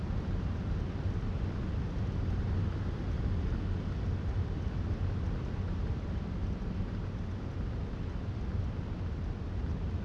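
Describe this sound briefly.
A steady, dense low rumble of noise with a faint low hum inside it, unchanging throughout and without distinct events.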